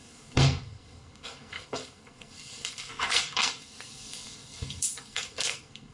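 Clear protective film being peeled off a drawing tablet's screen: a run of crackles and snaps as the plastic comes away, the loudest about half a second in.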